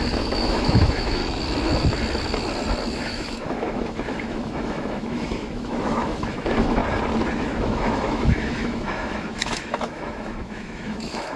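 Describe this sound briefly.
Santa Cruz Hightower full-suspension mountain bike ridden down a dirt singletrack: tyres rolling and skidding over dirt and roots with wind on the mic, and several sharp thumps and rattles as the bike hits bumps.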